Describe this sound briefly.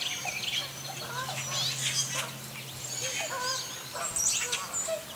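A mixed flock of birds calling: blackbirds chattering and chucking at the feeders, with waterfowl honking in the background. The calls come in short bursts of many overlapping notes.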